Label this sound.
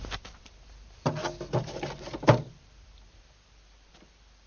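cricket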